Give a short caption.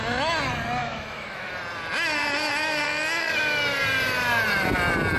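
Nitro engine of a Losi 8IGHT 1/8-scale RC buggy, geared with a 14-tooth clutch bell, revving up and down as the buggy is driven.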